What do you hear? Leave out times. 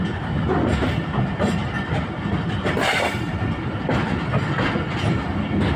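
Passenger express train pulling out of a station, its wheels clicking over the rail joints more often and more loudly as it gathers speed, over a steady rolling rumble.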